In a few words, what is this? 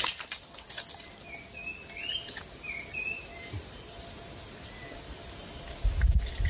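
water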